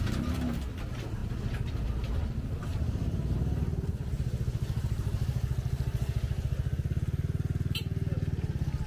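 Small motorcycle engine running with a rapid, even pulse. It grows louder from about a third of the way in and is loudest near the end as it comes close.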